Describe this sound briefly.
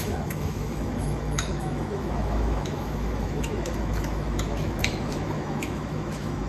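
Eating sounds during a gelato meal.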